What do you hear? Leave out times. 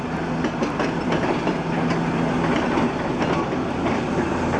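DDB1 diesel train hauled by a 2M62U locomotive section pulling away, its wheels clicking over rail joints over a steady rolling rumble.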